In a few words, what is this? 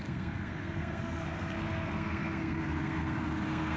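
engine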